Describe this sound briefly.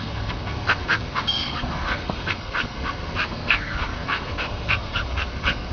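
A dog playing with a basketball in a dirt pen.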